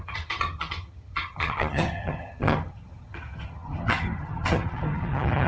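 Light clicks and knocks of metal hardware against the plastic dump cart's handle bracket as a washer and nut are fitted by hand, with two sharper clicks about three and a half seconds in. A broad rushing noise swells up near the end.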